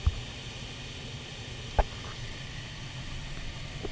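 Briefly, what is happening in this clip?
Swollen mountain river rushing in a steady roar. A few sharp knocks and clicks fall in the first part.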